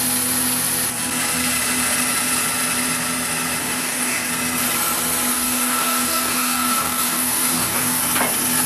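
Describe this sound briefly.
Laguna 14-12 bandsaw running and resawing a walnut log held in a plywood jig: a steady motor hum with the blade cutting through the wood.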